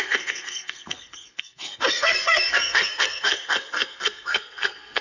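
A person laughing: a long run of short, breathy laughs that gets stronger about two seconds in, at roughly four laughs a second.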